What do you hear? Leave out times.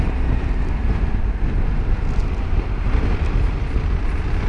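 Honda Africa Twin 1100's parallel-twin engine running steadily as the motorcycle is ridden along a road, over an even rush of road noise.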